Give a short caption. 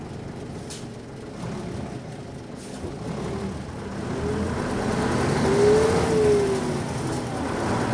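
Nissan Diesel P-U33L route bus's diesel engine heard from on board.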